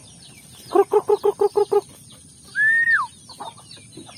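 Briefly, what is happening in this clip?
Domestic chickens foraging.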